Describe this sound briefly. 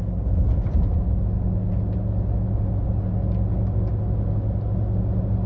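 A vehicle engine drones steadily, heard from inside the cab while driving, over the hiss of tyres on a wet road.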